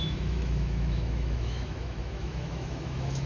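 Busy street ambience: a steady low rumble of traffic with a faint murmur of voices.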